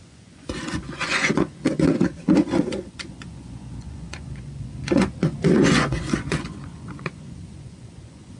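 Plastic CD jewel case being picked up and handled against a tabletop: clicks, taps and scrapes of hard plastic, in two bursts about half a second in and about four and a half seconds in.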